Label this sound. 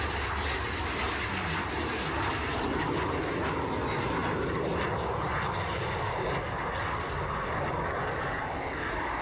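jet aircraft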